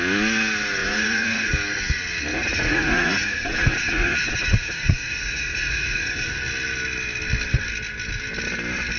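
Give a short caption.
1975 Kawasaki KX400's single-cylinder two-stroke engine being ridden hard, its revs climbing and dropping again and again as the throttle opens and closes.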